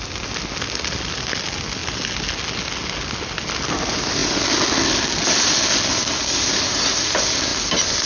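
Pork steak sizzling on a grill grate over a wood fire. The sizzle grows louder, surges suddenly about five seconds in, and is broken by a few sharp crackles.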